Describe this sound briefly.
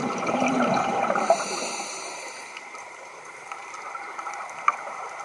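Scuba diver breathing through a regulator, heard underwater.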